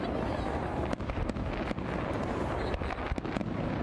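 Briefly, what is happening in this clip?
Aerial fireworks going off: a rapid, irregular run of bangs and crackles over a constant low rumble.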